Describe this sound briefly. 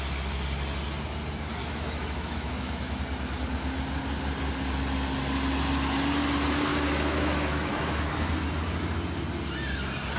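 Diesel engine of a Caterpillar tracked excavator running steadily while it digs.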